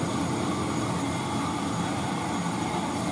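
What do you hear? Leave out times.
ATR 72 turboprop engine running steadily on the ground: an even, unbroken engine noise with a thin high whine on top.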